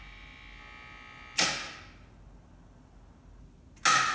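Magnetic contactor on a neon bombarder control circuit switching under test: a steady buzz while its coil is energised, which stops with a sharp metallic clang about one and a half seconds in, then another clang near the end as it switches again.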